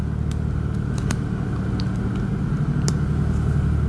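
A lock pick working the security pins inside an IFAM Uno 80 dimple shutter lock: a few sharp, isolated clicks over a steady low hum.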